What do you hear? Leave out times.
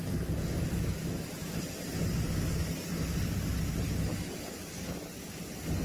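Motorboat engine running steadily at towing speed under the rush of wind on the microphone and the churning of the boat's wake.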